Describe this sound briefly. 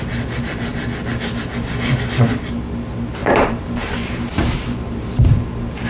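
Sanding block rubbing along the edges of a wooden stretcher frame in several stretches of scratchy strokes.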